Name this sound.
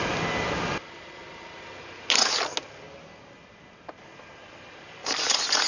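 plastic crushing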